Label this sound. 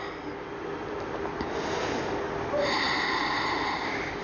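breathing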